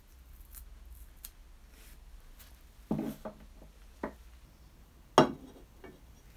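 Brass corkscrew and bottle opener being handled and set down on a wooden tabletop: a few faint clicks, then three sharp knocks, the last the loudest, with a short metallic ring after the first and last.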